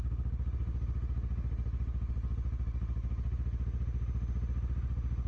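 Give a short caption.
Motorcycle engine running steadily while riding.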